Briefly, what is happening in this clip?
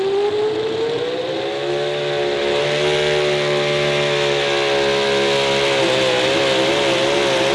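Ford Pro Stock 4x4 pulling truck's engine at full throttle through a pull.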